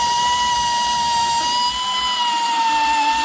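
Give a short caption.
Tenwin electric pencil sharpener's small DC motor and cutter running while sharpening a pencil, overvolted from a bench power supply.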